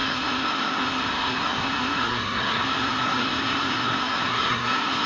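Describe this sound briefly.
Handheld electric heat gun switched on and running steadily, its fan motor blowing with a steady hum and a high whine, as it heats shrink tubing over a soldered wire splice.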